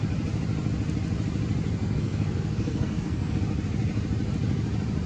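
A motor engine running steadily at idle: a continuous low rumble with an even hiss above it, no change in pitch or level.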